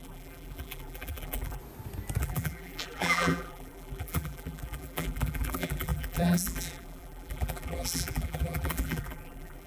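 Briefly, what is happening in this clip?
Computer keyboard typing in irregular bursts of keystrokes, with short pauses between them.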